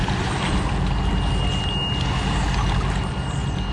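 River water washing against the bank, over a steady low rumble, with a faint steady high-pitched tone from about half a second in.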